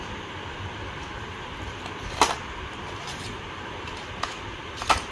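Two sharp knocks, about two and a half seconds in and again near the end, from plastic miniatures handled and set down against the cardboard game box, over a steady background hum.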